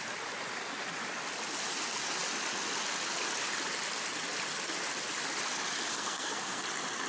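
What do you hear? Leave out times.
Flowing creek water making a steady rush.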